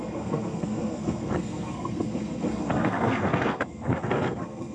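Fishing boat's engine running steadily, with wind on the microphone. A sharp metallic knock about four seconds in, among a few shorter rattles.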